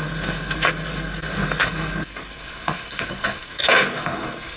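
Light clicks and taps of a knife and fingers on a wooden cutting board as garlic slivers are picked up for studding a raw pork knuckle, with a louder scrape about four seconds in.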